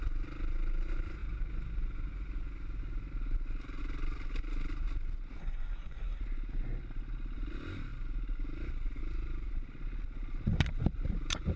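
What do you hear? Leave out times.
Dirt-bike engine running steadily under way, with wind buffeting the microphone.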